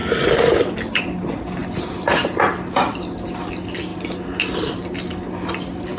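Hot chocolate tea sipped noisily from a ceramic mug, then three sharp clicks of a mug and cutlery against the table and plates about two to two and a half seconds in.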